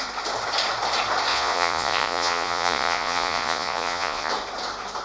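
Audience applauding, swelling up quickly and tapering off near the end.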